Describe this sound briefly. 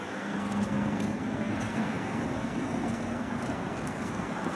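City street traffic noise: a steady hum of road vehicles.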